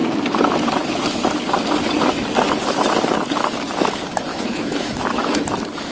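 Mountain bike riding fast over a dry, sandy dirt trail: a steady rush of tyre noise on loose ground, with many small clicks and rattles from the bike.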